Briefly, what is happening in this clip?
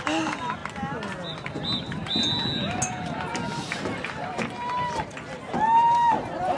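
Voices of players and spectators calling out across a soccer field, none close enough to make out words.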